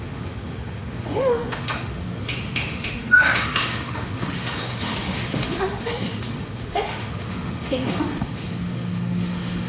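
German Shepherd whining softly, a string of short high whines that rise and fall in pitch, several in a row, with a few faint clicks between them.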